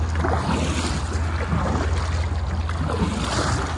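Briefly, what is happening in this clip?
Songbirds chirping in quick repeated series, several times, over a steady low hum and the water noise of a small boat moving along a canal.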